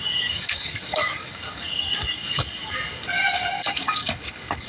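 Sharp, irregular taps, about six in five seconds, from rackets striking a shuttlecock in an outdoor badminton rally.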